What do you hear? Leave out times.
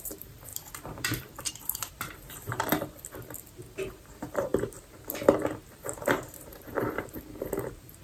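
A person biting and chewing lumps of wet chalk: steady, crunchy chewing.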